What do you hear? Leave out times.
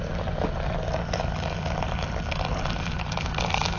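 Hot water poured from a steel pot into a stainless steel coffee pot.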